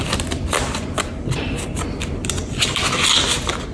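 Polymer banknotes and a clear plastic cash envelope being handled: a scatter of light clicks and crinkles as notes are counted and slid into the envelope, with a brief rustle about three seconds in.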